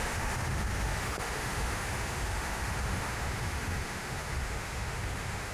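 Heavy rain falling in a steady hiss, with a brief click about one and a half seconds in.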